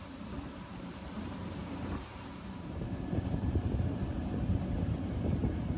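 Twin Suzuki outboard motors running at speed as the boat travels, with water rushing in the wake and wind buffeting the microphone. It gets louder about three seconds in.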